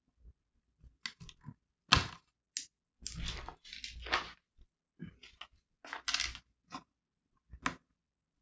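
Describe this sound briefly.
Small plastic Lego bricks clicking, crackling and rattling as pieces are handled and pressed together on a tabletop, in short irregular bursts.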